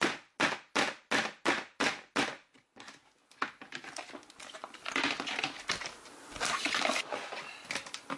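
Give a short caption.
Utility knife blade cutting through a hard plastic storage-bin lid, a dense crackling scrape.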